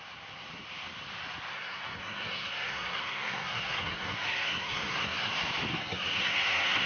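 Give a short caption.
Airbus A330-343 airliner on final approach, its two Rolls-Royce Trent 700 turbofans running at approach power with a high whine over a rushing roar.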